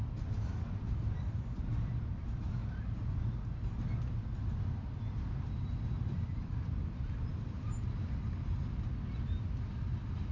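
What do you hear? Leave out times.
BNSF intermodal freight train's double-stack container cars rolling past, a steady low rumble of steel wheels on rail.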